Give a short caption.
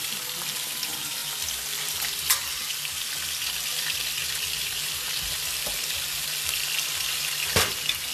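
Pieces of Guyana salmon shallow-frying in hot oil in a skillet: a steady sizzle, with a couple of sharp clicks along the way.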